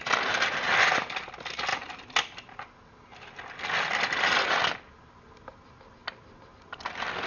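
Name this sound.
toy train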